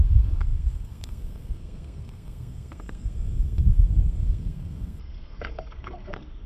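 Gentle water sloshing and dripping as a hand lowers a small largemouth bass back into shallow water, over low rumbling noise on the microphone, with a few faint splashes near the end.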